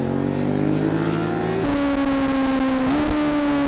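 Ducati 749S V-twin sportbike engine pulling hard, its note rising steadily as the bike accelerates. About halfway through the sound cuts abruptly to a steady high-revving engine note that climbs briefly and then slowly falls.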